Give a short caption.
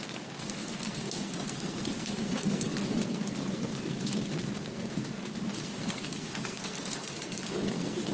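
Light rain falling, with separate drops ticking, under a low rumble of distant thunder that swells and fades several times.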